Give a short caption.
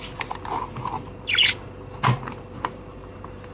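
Plastic cage feeder cup clicking and rattling against the wire bars of a budgie cage as it is fitted in place.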